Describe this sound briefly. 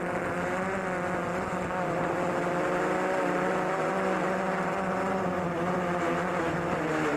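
Camera drone's electric motors and propellers running in flight: a steady buzz with several whining tones that waver up and down in pitch together as it manoeuvres.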